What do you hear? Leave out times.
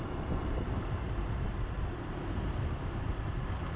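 Riding noise from a small scooter on the move: wind buffeting the microphone over the engine running steadily.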